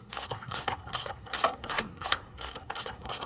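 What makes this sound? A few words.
ratchet wrench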